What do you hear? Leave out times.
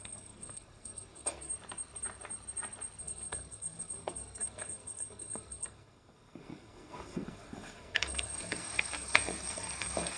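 Small electric motor driving a clear plastic gear train and belt, the plastic gear teeth clicking over a steady high whine.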